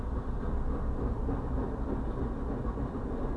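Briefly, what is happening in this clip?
Double-stack intermodal freight cars rolling past at close range: a steady rumble of wheels on rail, heard muffled from inside a car.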